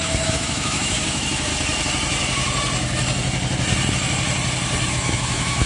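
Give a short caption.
Band sawmill running without load: the drive and band blade turning with a steady hum and hiss.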